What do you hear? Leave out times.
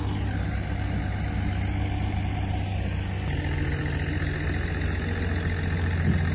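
Bulldozer's diesel engine running steadily.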